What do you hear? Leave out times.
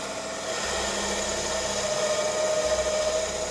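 Proxxon PD 250/e mini lathe running while a parting tool cuts a silver-steel wheel off the bar.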